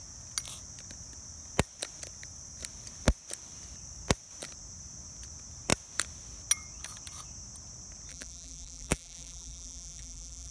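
Crickets chirping steadily, with about seven sharp knocks and clicks scattered through, the loudest about three seconds in.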